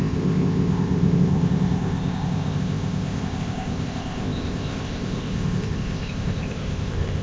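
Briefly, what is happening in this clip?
Turbocharged 4.8 L LS V8 on a drag pass.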